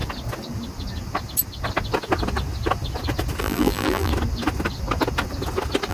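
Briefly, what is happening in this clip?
Metal hand tools working on a scooter's front end, heard as three bursts of quick metallic clicking and rattling.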